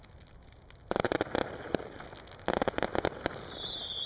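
Fireworks going off: two volleys of rapid crackling reports, the first about a second in and the second about a second and a half later. A high, steady whistle follows near the end.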